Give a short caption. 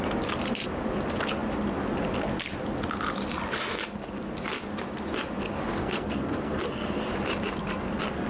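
Close-miked chewing of roast chicken and romaine lettuce salad: mouth and bite sounds with many short crackles and clicks throughout.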